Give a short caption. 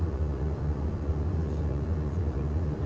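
Steady cabin noise of an Airbus A320-200 airliner in flight: engine and airflow noise, a deep, even rumble that stays the same throughout.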